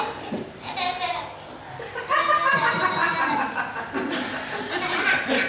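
Audience laughing and chuckling, the laughter swelling about two seconds in.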